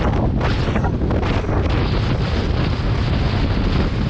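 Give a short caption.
Loud, steady wind buffeting on the microphone of a camera riding on a moving motorcycle along a gravel track.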